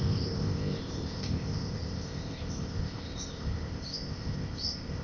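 Steady low background hum, with a bird repeating short, high, rising chirps, about one a second in the second half.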